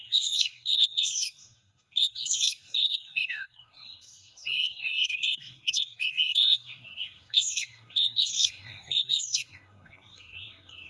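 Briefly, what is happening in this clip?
Oriental magpie-robin singing: a steady run of loud, varied whistled phrases and chirps with only brief pauses.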